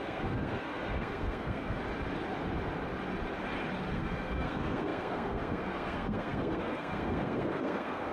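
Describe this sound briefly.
Jet airliner engines running: a steady rushing noise with a faint high whine, and gusts of wind buffeting the microphone.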